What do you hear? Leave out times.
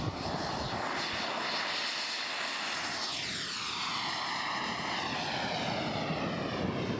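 Engines of a Skymaster A-10 radio-controlled model jet.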